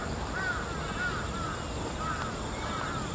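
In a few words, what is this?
crow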